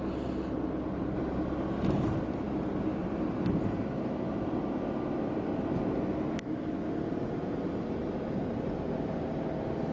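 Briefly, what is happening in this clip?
Steady car engine and road noise heard from inside the cabin while driving, a continuous hum with a few brief clicks.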